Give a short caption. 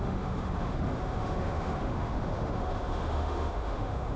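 A sport motorcycle's engine running under way.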